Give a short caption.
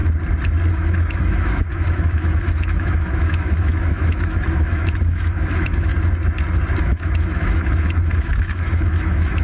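Loud, steady low rumble of wind buffeting and road vibration picked up by a seat-post-mounted camera on a bicycle rolling along pavement, with faint small ticks and rattles throughout.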